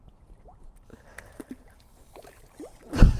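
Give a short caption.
An eel splashing at the water's surface while being worked towards a landing net.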